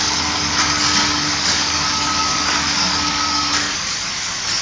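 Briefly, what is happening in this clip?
Twisted wire brush making machine running, its electric motors giving a steady hum with a whine.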